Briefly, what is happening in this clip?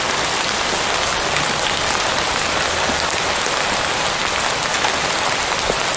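Steady rain falling, a constant hiss with many individual drops tapping close by.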